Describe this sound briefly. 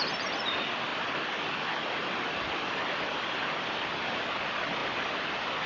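Eurasian wren singing.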